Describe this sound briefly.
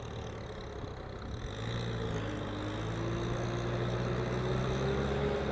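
Kubota M6040SU tractor's four-cylinder diesel engine working under load, hauling a loaded trailer through deep water and mud.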